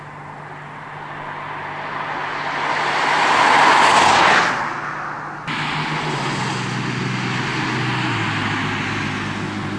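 A BMW M4 Convertible, twin-turbo straight-six, drives past: the engine and tyre noise builds to a peak about four seconds in, then fades. After a sudden cut, the engine is heard running steadily as the car cruises, its note dropping in pitch about eight seconds in.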